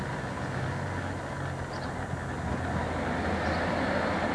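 Diesel train engine running with a steady low drone, growing louder over the last couple of seconds as the train draws nearer.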